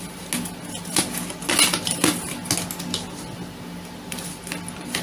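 Tarot cards handled and drawn from a deck by hand: a string of short, sharp flicks and taps, seven or eight spaced unevenly.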